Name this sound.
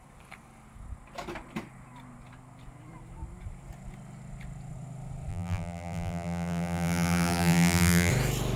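car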